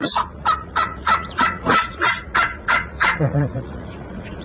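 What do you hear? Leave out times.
A flock of domestic turkey toms gobbling while strutting in display.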